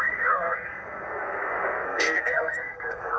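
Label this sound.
shortwave radio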